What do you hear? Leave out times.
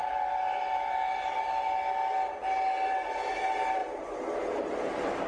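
LNER A4 Pacific steam locomotive No. 60009 sounding its chime whistle: a long multi-note blast.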